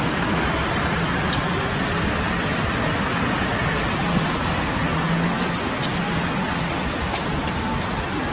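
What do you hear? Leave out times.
Steady city street traffic noise: cars and vans driving past, a continuous low rumble.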